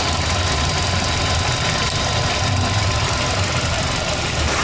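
Hyundai gasoline engine idling steadily in the open engine bay, with a brief noise about four and a half seconds in.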